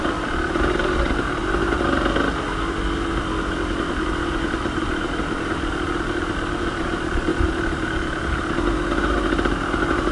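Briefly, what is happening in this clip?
Kawasaki KDX 220 two-stroke dirt bike engine running under changing throttle.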